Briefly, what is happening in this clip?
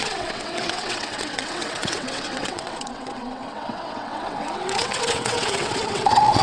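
Scale RC rock crawler's electric motor and gearbox whining, the pitch rising and falling with the throttle, while the tyres crunch and click over loose rock, dirt and dry leaves.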